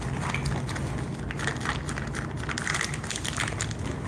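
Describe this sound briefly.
Crinkling of a plastic snack pouch, with scattered small clicks and rustles, as mixed nuts and dried berries are shaken out of it.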